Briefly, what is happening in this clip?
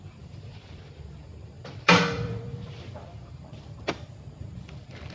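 Oil palm fruit bunches being speared with a long-handled metal spike and tossed up onto a truck's load.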